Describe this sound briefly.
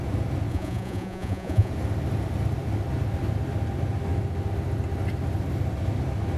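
Steady low drone of a vehicle cruising at highway speed, heard from inside the cabin.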